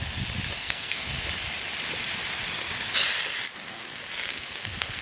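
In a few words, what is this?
frying pan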